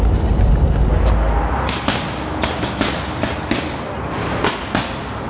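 Punches landing on focus mitts: a string of sharp smacks, about two a second, starting a little over one and a half seconds in. Before them there is a low, steady rumble.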